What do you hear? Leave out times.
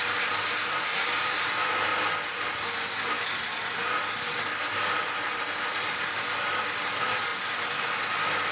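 Wood lathe turning a wooden blank while a hand-held cutting tool scrapes along it: a steady rasping scrape of steel on the spinning wood over the steady hum of the lathe's motor.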